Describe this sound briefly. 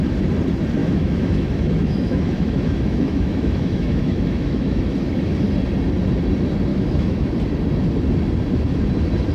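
Freight cars of a BNSF mixed freight train rolling past: a steady low rumble of steel wheels on rail.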